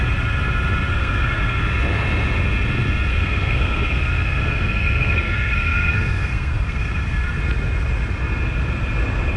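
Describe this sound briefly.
Suzuki GT185 two-stroke twin motorcycle engine running under way, with heavy wind rumble on the microphone.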